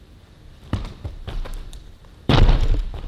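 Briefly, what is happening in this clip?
Feet striking a carpeted gymnastics spring floor as a tumbler sets up a trick.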